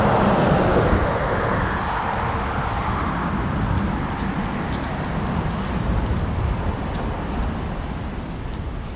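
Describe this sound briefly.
Outdoor urban background noise.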